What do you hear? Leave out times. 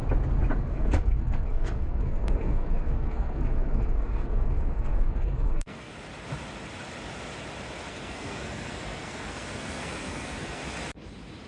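Camper van driving, heard from inside: a loud low road-and-engine rumble with scattered small clicks and knocks.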